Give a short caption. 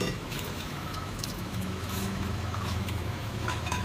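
A person chewing food, with scattered small clicks and rustles, over a low steady hum.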